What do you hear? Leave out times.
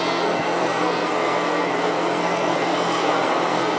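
Radio-controlled Liebherr wheel loader and RC low-loader truck running, a steady mechanical drone with a constant low hum as the loader drives along the trailer deck.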